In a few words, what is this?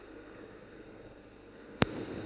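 bang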